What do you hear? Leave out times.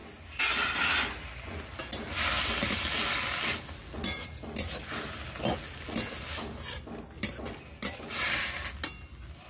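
Metal spatula stirring and scraping chopped leafy greens in a steel kadai, clattering against the pan while the greens sizzle as they fry.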